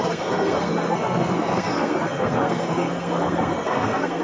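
Boat motor running steadily: a constant low hum under an even rushing noise from the moving boat.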